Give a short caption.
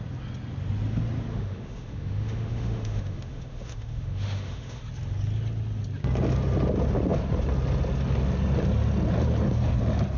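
Off-road SUV engine running at low crawling speed over trail rocks, rising and falling with the throttle.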